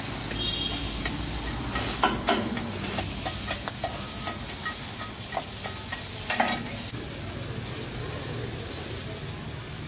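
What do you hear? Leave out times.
Meatballs sizzling on a charcoal grill.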